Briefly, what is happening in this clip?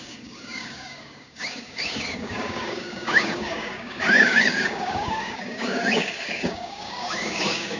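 Radio-controlled car's electric motor whining, rising and falling in pitch as it is throttled and driven about, with squeals.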